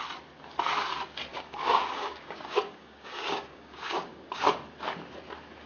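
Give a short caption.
Hand trowel rubbing and scraping wet cement render across a concrete block wall, in quick repeated strokes.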